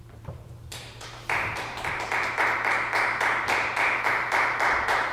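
Hand clapping that starts faintly about half a second in and then settles into steady, evenly spaced claps, about four a second, in a reverberant recital hall. The even rhythm suggests one or a few listeners rather than a full audience, applauding the end of a percussion performance.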